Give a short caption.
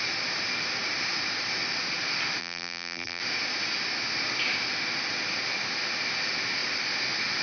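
Electrostatic disk bell spray painting system running: a steady, loud rushing hiss with a high-pitched whine held at constant pitch, from the bell's air-driven spinning and the spray booth's airflow.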